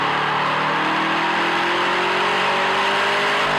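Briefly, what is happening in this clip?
Supercharged 6.2-litre LSA V8 of a 2013 Cadillac CTS-V wagon on a chassis dyno, through its stock Corsa-muffler exhaust.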